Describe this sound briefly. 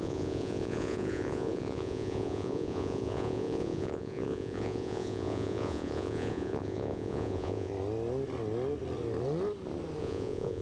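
Stunt motorcycle engine revving up and down, the pitch rising and falling with the throttle, while the bike is held in a wheelie.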